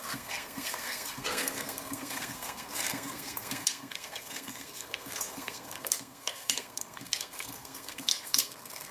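A plastic spoon stirring milk in a stainless steel pot, whirling it into a funnel, with many small knocks and scrapes against the pot while a sachet of powdered starter culture is shaken in.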